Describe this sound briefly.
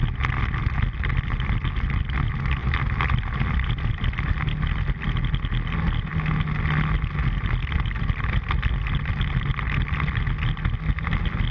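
ATV engine running steadily at trail speed, its note rising and falling a little with the throttle, over the rumble of tyres on a gravel dirt track.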